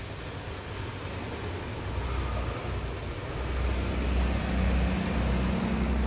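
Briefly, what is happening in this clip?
Red Schienenbus diesel railbus passing close by: its underfloor diesel engines drone low and its wheels rumble on the rails.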